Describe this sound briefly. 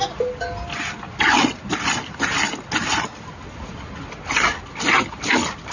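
Goat being milked by hand.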